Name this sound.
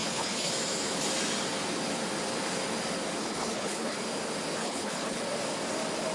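factory machinery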